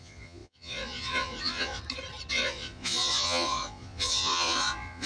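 Flat metal spatula stirring thick tomato sauce in a metal karahi, scraping the pan in repeated strokes with metallic clinks and a ringing squeak from the metal. It starts about half a second in.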